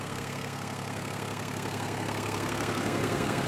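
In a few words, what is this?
tractor engine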